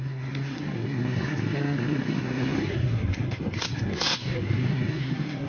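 A motorcycle engine idling steadily, with a short, loud burst of rattling noise about four seconds in.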